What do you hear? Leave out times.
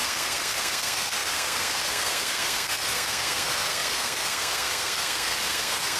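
Steady rain-like hiss: an even wash of noise that does not change.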